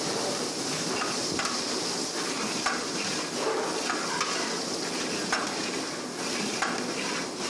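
Onion and garlic frying in oil in a large aluminium pot, sizzling steadily, while a long-handled ladle stirs them, scraping and knocking sharply against the pot about once a second.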